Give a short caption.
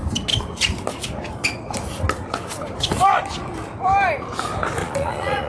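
Pickleball paddles striking the hard plastic ball, many sharp irregular pops from this and neighbouring courts, with voices and shouts of players in the background.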